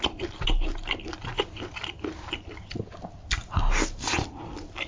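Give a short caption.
Close-miked ASMR eating: wet chewing and mouth sounds with many irregular, sharp lip-smack clicks as soft swallow with egusi soup is eaten by hand.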